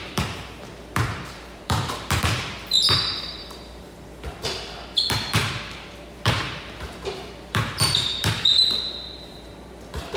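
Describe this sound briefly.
A basketball bouncing on a hardwood court over and over in an uneven rhythm during a shooting drill, with shots off the backboard. Sneakers squeak in short, high chirps on the wooden floor.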